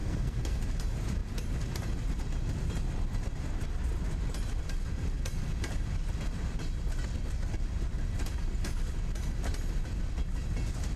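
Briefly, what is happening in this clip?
Covered hopper cars of a freight corn train rolling past close by: a steady rumble of steel wheels on the rails with frequent irregular clicks and clacks.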